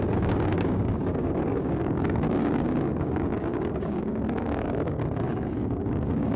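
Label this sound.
rocket engine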